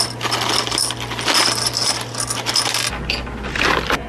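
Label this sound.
food pouring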